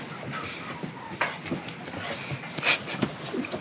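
Dogs playing and chasing each other on carpet: scuffling, a few short dog vocal sounds and several sharp clicks.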